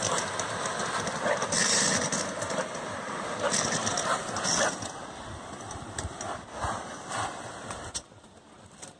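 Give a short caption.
Garden hose spray nozzle hissing out a fine mist of water, swelling into louder surges several times.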